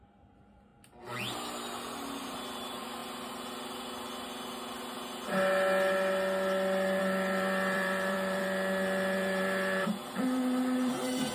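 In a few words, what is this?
CNC router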